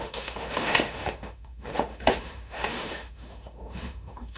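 Rustling of packaging being handled, with a few light clicks and knocks.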